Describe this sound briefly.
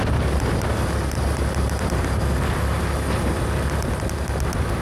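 Honda Magna 50's 49 cc single-cylinder four-stroke engine running on the move, under a heavy low wind rumble on the handlebar-mounted microphone, with scattered sharp ticks.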